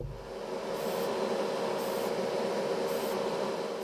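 Spray booth exhaust fan running steadily, with a brief high hiss about once a second.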